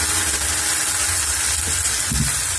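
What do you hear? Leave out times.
Rice-flour batter sizzling in hot oil in a pan as a ladle spreads it in circles.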